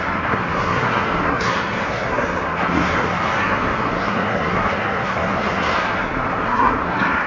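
Youth ice hockey game on the rink: a steady rush of noise with several sharp clacks scattered through it, from skates, sticks and puck on the ice.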